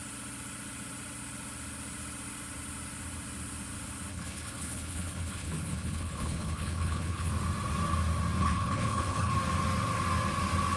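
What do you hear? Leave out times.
Intermodal freight train rolling past.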